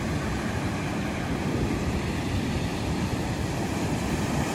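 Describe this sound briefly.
Steady roar of breaking sea surf mixed with wind rumbling on the microphone, an even low-heavy rush with no distinct events.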